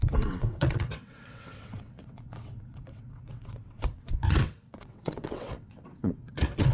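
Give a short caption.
Handling noises from a cardboard trading-card box being turned over and its plastic shrink-wrap cut with scissors: a scattered run of light clicks, taps and thunks, a few of them sharper.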